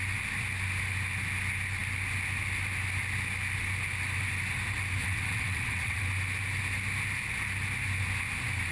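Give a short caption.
Cessna 182's engine and propeller drone steadily beneath heavy, even wind rush over a camera mounted outside on the wing.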